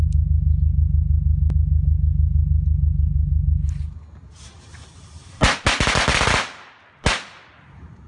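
A string of Red Rhino Power Crackers firecrackers going off in a rapid, loud run of bangs lasting about a second, then one last bang. It is preceded by a steady low hum inside a car.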